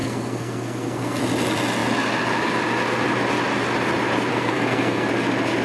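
Granite curling stone running down the pebbled ice with a steady rolling rumble, building about a second in as it is delivered, over a constant low hum.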